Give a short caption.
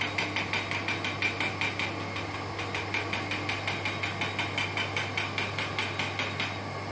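Steady low hum.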